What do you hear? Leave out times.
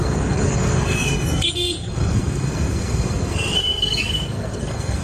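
Road traffic noise, a steady low rumble.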